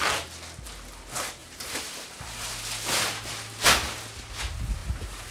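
Plastic wrapping rustling and crinkling in several short bursts as it is pulled off a folded grow-tent canvas, the loudest a little before four seconds in.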